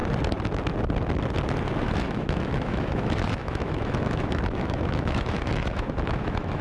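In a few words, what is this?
vehicle wind noise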